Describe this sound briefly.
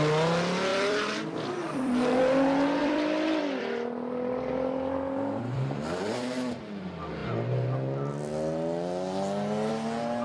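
A run of sports cars accelerating hard past one after another. Each engine note climbs steeply and drops back at the gear changes, again and again.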